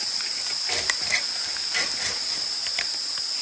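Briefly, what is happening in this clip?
Insects calling in a steady high-pitched drone, with a few faint scattered clicks and rustles.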